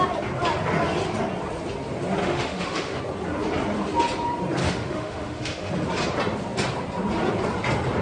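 The rotating drum of a vortex tunnel, running with a steady mechanical noise, with a few sharp knocks in the second half.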